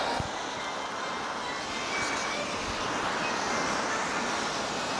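Road traffic passing on a wet city street: a steady wash of tyre and engine noise from cars and vans.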